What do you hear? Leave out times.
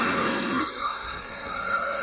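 Parkside cordless angle grinder cutting through a thin steel barbecue leg.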